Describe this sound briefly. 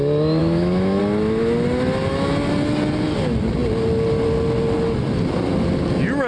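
Suzuki Hayabusa's inline-four engine accelerating.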